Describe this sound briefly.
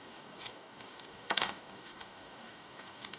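A paper strip folded and creased into a triangle by hand.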